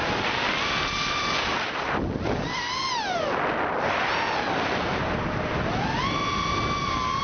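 Brushless motors and propellers of an ImpulseRC Reverb FPV racing quadcopter whining in flight, the pitch rising and falling with the throttle and dropping briefly about two and a half seconds in and again near the end. Wind rushes over the onboard camera's microphone throughout.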